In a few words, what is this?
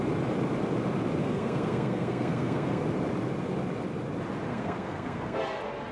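train horn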